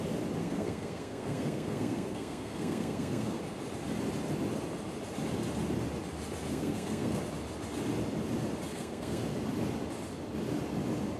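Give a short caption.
Container freight wagons rolling through a station at speed, their wheels clacking over the rail joints in a repeated pulsing rhythm under a steady rumble of running gear.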